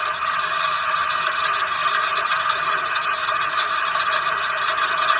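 Steady rain, an even hiss with faint fine ticks of drops.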